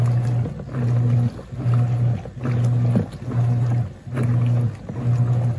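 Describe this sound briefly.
Wanke Sally 5 kg semi-automatic washing machine on its heavy wash cycle.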